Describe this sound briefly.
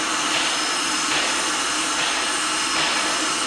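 Shay geared steam locomotive working.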